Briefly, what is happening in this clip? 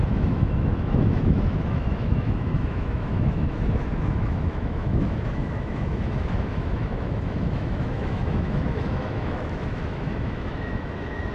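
Double-stack intermodal freight train rolling past: a steady rumble of steel wheels on the rails under the loaded container well cars.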